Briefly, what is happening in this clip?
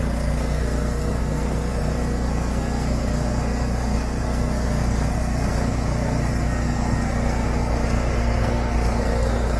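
Ariens Deluxe 30 two-stage snowblower engine running steadily under load while throwing snow.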